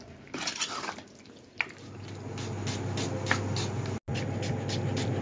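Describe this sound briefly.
Hands mixing marinated beef chunks in a steel bowl, in irregular bursts.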